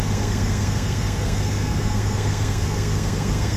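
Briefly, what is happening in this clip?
Single-engine light plane's engine and propeller droning steadily inside the cabin, in flight.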